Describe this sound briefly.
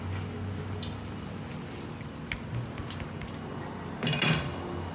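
Wooden spatulas knocking and scraping against a large cooking pot while tossing noodles.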